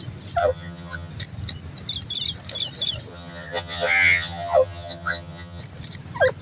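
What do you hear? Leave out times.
Grey francolin dust-bathing in loose dry soil: faint scratching and ticking of soil grains.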